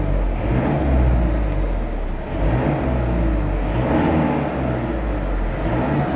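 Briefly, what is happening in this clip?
Volvo XC60 D4's 2.0-litre four-cylinder twin-turbo diesel being revved repeatedly while parked, heard from inside the cabin, its pitch rising and falling with each rev.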